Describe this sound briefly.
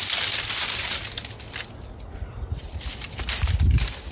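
Dry, withered bottle gourd vines being cut with pruning shears and pulled off a wire trellis: brittle leaves and stems crinkle and crackle, with scattered sharp clicks.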